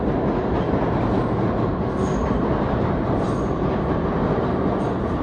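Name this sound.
subway train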